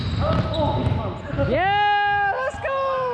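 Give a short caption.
A volleyball knocking on a hardwood gym floor and off players' hands, with players' voices, in a large echoing sports hall.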